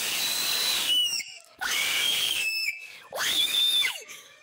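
Children screaming in fright: three long, high-pitched screams, each about a second long, with short breaks between them.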